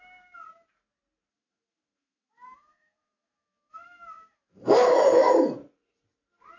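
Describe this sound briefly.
Two cats yowling at each other in a standoff, heard through a TV's speakers.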